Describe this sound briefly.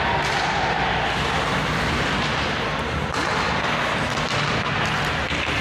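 Ice hockey play on a rink.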